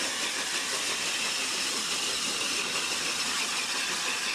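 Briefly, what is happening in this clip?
Model trains running along the track close by: a steady rattling rumble of wheels on rail.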